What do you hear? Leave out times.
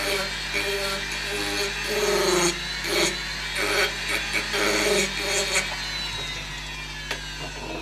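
Handheld rotary carving tool spinning up with a rising whine, running at high speed while grinding into the wooden carving.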